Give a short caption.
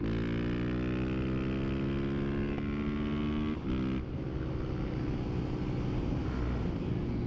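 Honda CB300F Twister's single-cylinder engine, fitted with a performance camshaft, pulling hard under full acceleration, heard from the rider's seat with wind rush.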